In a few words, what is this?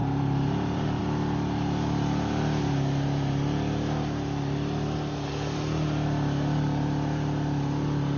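ATV engine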